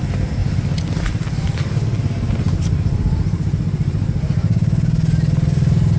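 An engine running steadily with a low hum, getting louder for a couple of seconds from about four seconds in.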